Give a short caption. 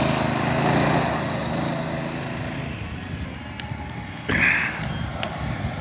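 Homemade go-kart's small engine running as the kart drives by on gravel.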